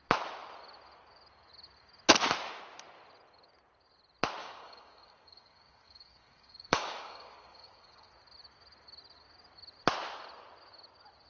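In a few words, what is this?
rifle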